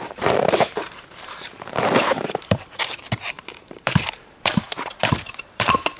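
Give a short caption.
A hatchet splitting kindling on a wooden chopping block: repeated sharp knocks and cracks as the blade strikes and the thin sticks split off, coming at an uneven pace with short pauses between runs of blows.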